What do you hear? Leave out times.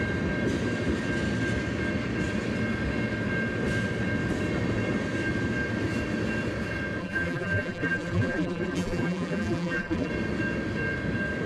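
Freight train of tank cars rolling past at a grade crossing: a steady rumble of steel wheels on rail. A constant high-pitched tone rides above it.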